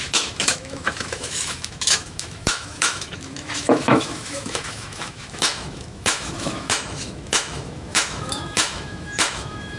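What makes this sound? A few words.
forging hammer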